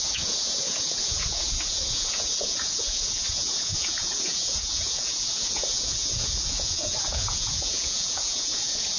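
A dense chorus of cicadas singing steadily in one unbroken high-pitched drone, with light clicks of spoons on steel bowls scattered through it.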